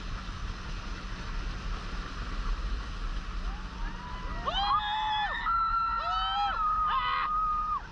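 Rushing wind and water spray around a banana boat being towed at speed. From about halfway in, several riders scream in long high-pitched yells that overlap, then stop near the end.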